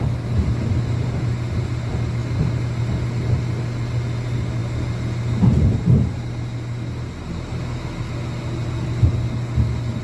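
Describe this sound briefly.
Passenger train heard from inside the carriage: a steady low running hum with irregular knocks and thumps from the wheels on the track.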